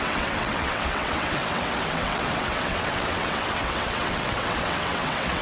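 Mountain creek rushing over rocks in whitewater rapids: a steady, even rush of water.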